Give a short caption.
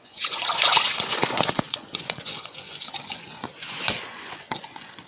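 Wet crunching and sloshing of ice chips and slush with many sharp clicks and slaps, from a fish being handled on the ice beside the fishing hole.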